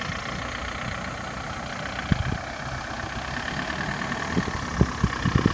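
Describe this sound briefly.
Force Gurkha off-roader's engine running at low revs as it crawls over rough ground, with a few scattered knocks.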